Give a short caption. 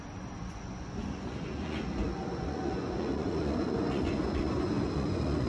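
Gold Coast G:link light-rail tram (Bombardier Flexity 2) sounds at a tram stop.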